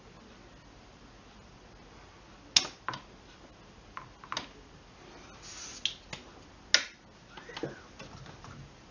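Scattered sharp clicks and light taps of metal tools, a soldering iron and a hemostat, against a circuit board and bench during desoldering. The two loudest clicks come about two and a half and six and a half seconds in, with a brief high hiss just before the second.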